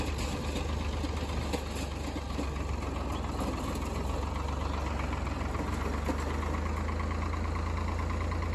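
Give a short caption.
An engine running steadily at idle with a low hum.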